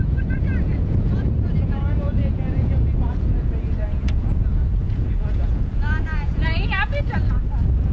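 Wind buffeting the camera microphone, a loud low rumble throughout, with people's voices heard faintly behind it, clearest about five and a half to seven seconds in.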